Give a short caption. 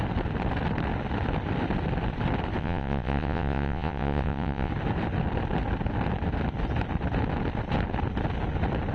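A moving train running steadily, with wind on the microphone over the rumble.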